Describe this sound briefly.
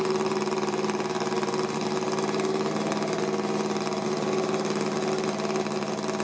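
1961 Honda RC143 125cc four-stroke twin-cylinder racing engine running steadily at idle while being warmed up, its exhaust note holding one even pitch.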